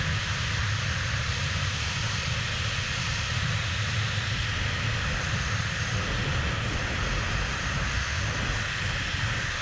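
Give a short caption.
Freefall wind rushing over a helmet-mounted action camera's microphone, loud and steady, at head-down freefly speed.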